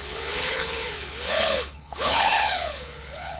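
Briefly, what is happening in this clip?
FPV quadcopter's motors and propellers spinning up and lifting off, a high whining buzz. Its pitch swoops up and down again and again as the throttle changes.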